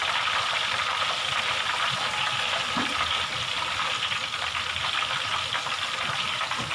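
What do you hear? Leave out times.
Tofu cubes deep-frying in a wok of hot oil, sizzling hard after a splash of their soaking water and stirred now and then with a strainer. The sizzle slowly dies down as the water boils off and the tofu dries.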